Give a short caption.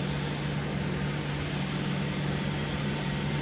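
Welding arc running steadily as a bead is pushed along a steel joint: a continuous hiss over a strong low hum.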